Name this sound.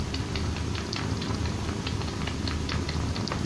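kitten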